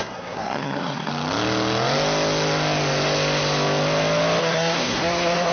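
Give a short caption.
Racing powerboat engines accelerating hard from a beach start and running flat out.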